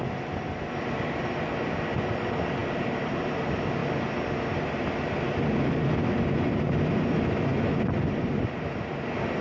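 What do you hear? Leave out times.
Steady drone of a cargo ship's engine under way, heard on the open deck, with a thin steady whine riding over it.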